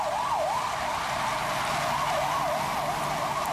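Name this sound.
siren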